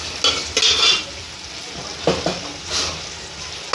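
Steel ladle scraping and knocking against the inside of a pressure cooker as the last of the cooked toor dal is scraped out into the pan. There are several metal clinks, with the loudest clank near the end.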